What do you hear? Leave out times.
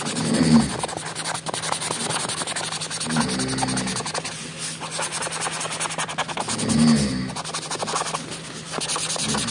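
Green felt-tip marker scribbling on paper in quick back-and-forth colouring strokes.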